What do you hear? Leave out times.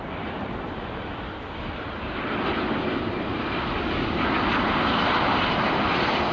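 Boeing 787-9 Dreamliner's GE GEnx-1B turbofan engines on final approach to land, gear down.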